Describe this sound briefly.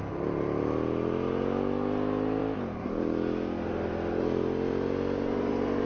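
Aprilia Tuono 1000R's V-twin engine heard onboard, revving hard: pitch climbs under acceleration and falls as it slows for the bends, with several sudden drops in pitch at gear changes or throttle closures.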